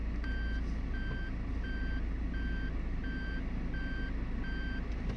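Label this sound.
reversing beeper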